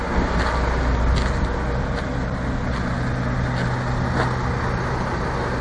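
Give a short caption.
Diesel engine of a 1994 Freightliner cabover semi truck idling steadily.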